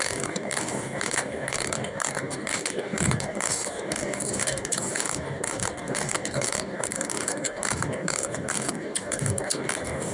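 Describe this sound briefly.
Raw rice grains giving a dense, continuous run of small crisp clicks and crackles, with a few louder clicks standing out.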